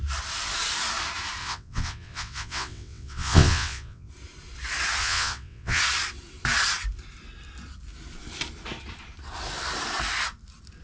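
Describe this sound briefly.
A trowel scraping and smoothing dry-pack sand-and-cement mortar for a shower pan, in repeated long strokes. A few dull knocks come as the mix is packed down.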